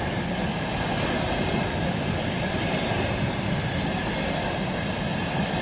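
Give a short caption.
A long freight train of covered hopper wagons rolling past steadily, the wheels rumbling and clattering over the rails, with a thin steady squeal from the wheels.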